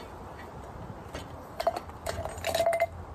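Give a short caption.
Metal clicks and rattles as steel C-clamps are unscrewed from an iron railing and set down on concrete.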